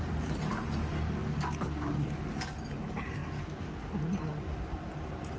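Metal spoons and chopsticks clinking now and then against ceramic noodle bowls, a few sharp clicks over a steady low background hum.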